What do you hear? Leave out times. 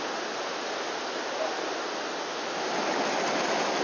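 Running water: a steady wash of water trickling and dripping off an ice-hung rock ledge.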